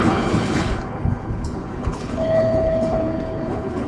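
Railway station concourse noise with a rush of sound in the first second, then a steady high tone held for about a second and a half from just past halfway.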